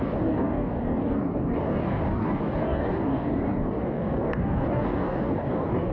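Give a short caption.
Loud, steady rush of wind buffeting the microphone during a paraglider flight, the airflow noise fluctuating unevenly.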